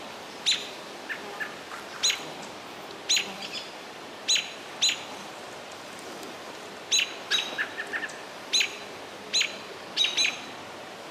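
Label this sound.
robin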